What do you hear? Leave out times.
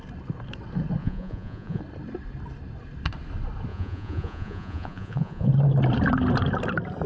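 Scuba diver breathing through a regulator, heard underwater.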